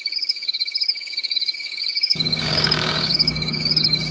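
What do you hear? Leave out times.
A steady night chorus of fast, pulsing high trills over one held high note.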